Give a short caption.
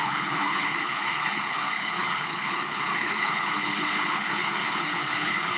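Steady, loud noise of a de Havilland Twin Otter's turboprop engines and rushing air inside the jump plane's cabin, played back through a TV.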